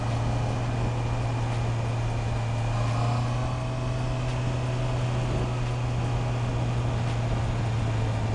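Motor scooter running steadily while being ridden uphill, a constant low drone under a rush of noise.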